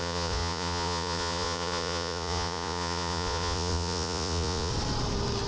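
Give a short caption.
Racing superbike's inline-four engine at full race pace, with wind rushing past.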